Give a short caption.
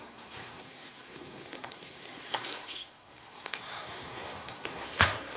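Scattered knocks and clicks with rustling, as of things being handled in a small room.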